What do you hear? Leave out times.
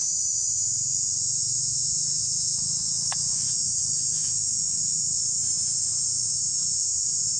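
Steady, high-pitched chorus of insects, with a few faint ticks scattered through it.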